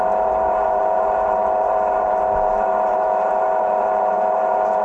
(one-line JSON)
{"title": "Tallinn, Baltijaam parking meter - Tallinn, Baltijaam parking meter (recorded w/ kessu karu)", "date": "2011-04-23 15:40:00", "description": "hidden sounds, internal noises of a parking meter outside Tallinns main train station.", "latitude": "59.44", "longitude": "24.74", "timezone": "Europe/Tallinn"}